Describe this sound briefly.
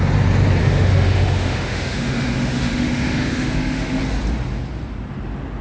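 Road traffic on a city street: motor vehicles driving past.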